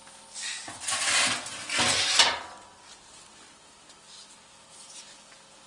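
Autometrix X5 cutting table homing: the gantry and tool-head carriage travel along their rails in a loud sliding run of about two seconds that stops abruptly, followed by a few faint clicks.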